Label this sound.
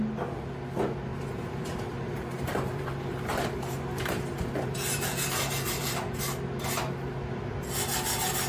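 MIG welder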